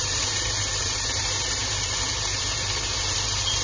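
Steady hiss of water boiling in a steel pot on a gas hob.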